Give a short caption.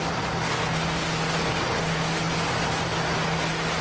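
Tire-shredding line running: an industrial tire shredder and its feed conveyor give a steady mechanical drone with a constant low hum.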